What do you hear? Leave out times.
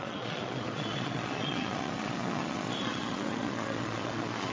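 Steady street traffic noise with a few short car horn toots and faint voices.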